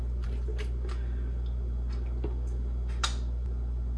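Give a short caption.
A few light clicks and taps as mayonnaise is scraped from a plastic jar with a spatula into a glass mixing bowl, over a steady low hum.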